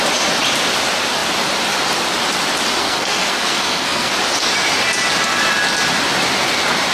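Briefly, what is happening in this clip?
Steady, even hiss of background noise, unchanging throughout, with a few faint brief sounds in it.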